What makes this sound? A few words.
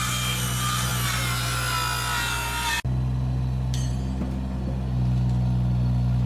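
angle grinder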